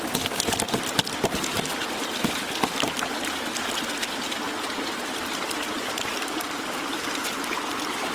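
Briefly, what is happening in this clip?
Water running steadily in a shallow canal, fed by water pouring out of concrete culvert pipes.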